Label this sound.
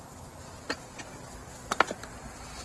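handling noise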